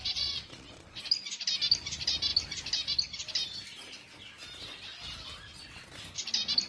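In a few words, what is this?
zebra finch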